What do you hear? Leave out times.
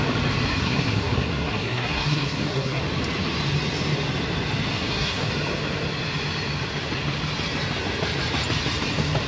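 Double-stack intermodal well cars of a Florida East Coast Railway freight train rolling steadily past, their wheels clicking over the rail joints.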